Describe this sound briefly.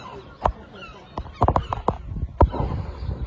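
Outdoor birds chirping repeatedly in short calls.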